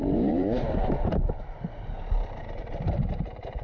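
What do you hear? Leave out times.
Dirt bike engine revved in repeated bursts while the bike is worked over rocks.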